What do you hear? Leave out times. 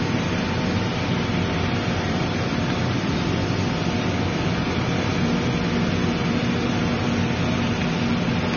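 Pneumatic (compressed-air) bucket vacuum cleaner running steadily while sucking up debris through its hose: a constant rush of air with a faint steady tone under it.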